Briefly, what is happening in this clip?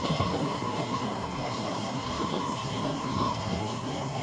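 Kawasaki C151 metro train running at speed, heard from inside the car: a steady rumble of wheels on rail with a constant whine over it.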